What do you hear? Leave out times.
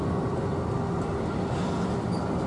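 DE6400 diesel-electric shunting locomotive running steadily as it moves a rake of covered goods wagons, with a few sharp knocks from the wagons.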